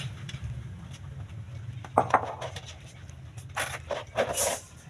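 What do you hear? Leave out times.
Plastic clothes hangers and pegs clicking and clinking against a clothesline as laundry is handled, in irregular scattered knocks over a low steady rumble.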